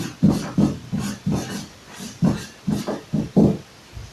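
Marker pen writing on a whiteboard: a run of short separate strokes, about three a second, as letters are written.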